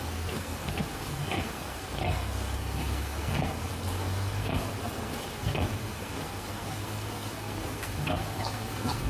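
Pigs grunting while a sow nurses her litter of piglets: short grunts and squeaks come about once a second over a steady low hum.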